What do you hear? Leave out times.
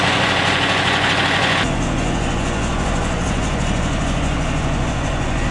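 Wood-Mizer LT40 Wide sawmill's engine idling with a steady hum.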